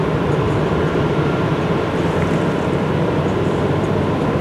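Steady low drone of a container ship's engines heard from a distance across the harbour as the ship manoeuvres slowly in to dock.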